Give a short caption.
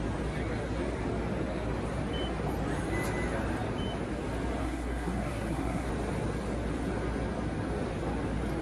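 Steady hall background din: indistinct crowd chatter over a constant low hum, with no clear strokes or impacts from the machine. A few faint short high beeps sound now and then.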